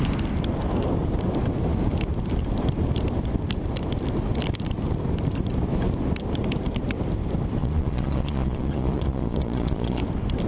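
Heavy wind rumble on a GoPro's microphone from riding at speed in rain, with many sharp ticks of raindrops striking the camera housing.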